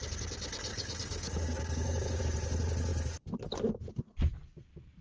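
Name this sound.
workshop noise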